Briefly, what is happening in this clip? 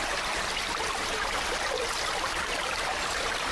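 River water flowing steadily, a continuous babble with fine trickles and small splashes.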